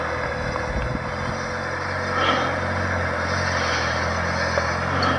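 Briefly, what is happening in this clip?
A vehicle's engine running steadily at low revs as it creeps down a steep rock slope.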